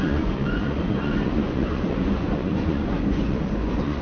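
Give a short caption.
Passenger train wheels rolling on the rails, heard from the open rear platform of the last car: a loud, steady rumble. Faint wheel squeal comes and goes on the curving track.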